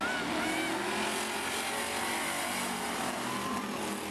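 Several battered demolition race cars' engines running together on a paved oval, cutting in suddenly just after the start, with short tire squeals as they slide through a turn.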